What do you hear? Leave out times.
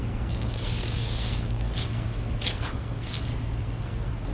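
Calligraphy brush swishing across paper in a few separate strokes.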